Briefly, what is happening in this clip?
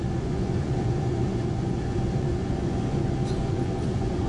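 Steady cabin noise of a Boeing 747-8i rolling slowly on the ground: the low hum of its GEnx-2B engines at low power over an even rumble from the airframe and wheels.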